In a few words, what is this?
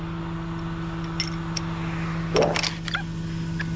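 vacuum truck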